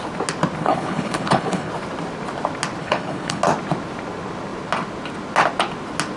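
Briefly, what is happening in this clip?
Magnetic-tip screwdriver tightening screws into a metal Lazy Susan bearing plate set in a wooden base.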